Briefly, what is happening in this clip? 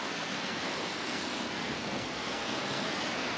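Hurricane-force wind blowing steadily, a loud even rushing noise like a jet plane taking off.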